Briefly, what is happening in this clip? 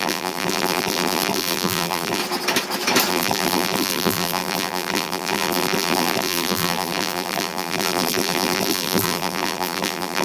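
Associated 1.75 hp air-cooled hit-and-miss engine running.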